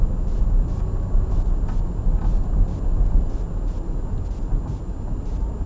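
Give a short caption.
Car driving at low town speed, heard from inside the cabin: a steady low rumble of engine and tyre noise.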